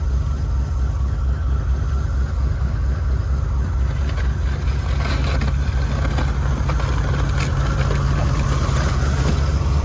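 A snow pusher shovel scraping and pushing snow along the ground, the scraping growing louder from about three and a half seconds in, over a loud, steady low rumble that cuts off suddenly near the end.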